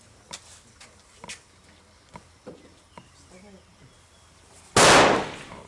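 A single loud rifle shot on the firing line a little over four and a half seconds in, its report dying away over about half a second. Several faint sharp ticks come before it.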